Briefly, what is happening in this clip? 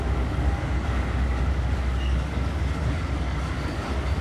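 Freight train rolling past close by: a heavy low rumble of wagon wheels on the rails, with thin high-pitched wheel squeals coming and going.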